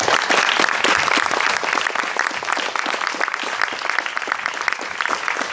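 Audience applauding, dense at first and thinning to scattered separate claps toward the end.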